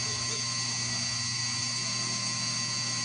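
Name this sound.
electrical hum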